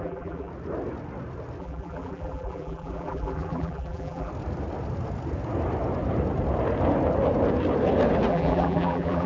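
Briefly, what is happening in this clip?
Jet noise from a pair of Dassault Rafale fighters flying overhead, their twin M88 turbofans giving a continuous rushing roar.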